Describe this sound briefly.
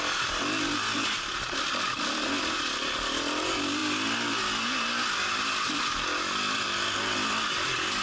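Enduro motorcycle engine ridden hard along a dirt trail, heard from the rider's position: it revs up and drops back over and over as the rider accelerates and shifts.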